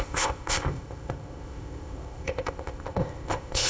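Hand ratchet with a small extension snugging up a bolt on the soft-top bow bracket: a quick burst of pawl clicks on each swing of the handle, about three a second. The ratcheting pauses about a second in, a few faint small clicks follow, and the ratcheting resumes near the end.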